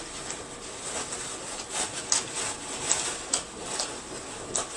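A person chewing fried food close to the microphone: irregular wet mouth clicks and smacks, a few louder ones past the middle.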